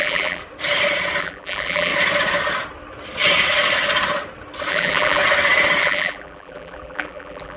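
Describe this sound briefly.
Hand-held turning tool cutting into wood blanks spinning on a large electric wood lathe: a steady scraping hiss in long passes, broken by short pauses as the tool comes off the wood, over a steady hum.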